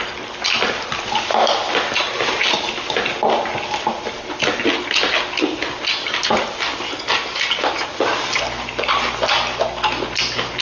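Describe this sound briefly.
Metal spoons clinking and scraping against ceramic bowls and plates while food is served and eaten, in scattered short clicks with a few louder knocks.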